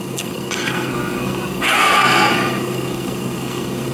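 A man's breathy sigh, one loud exhale about two seconds in that fades away in under a second.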